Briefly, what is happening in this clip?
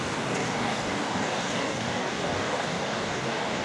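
Steady rushing of water from a mountain river and a hot-spring geyser's jet of spray.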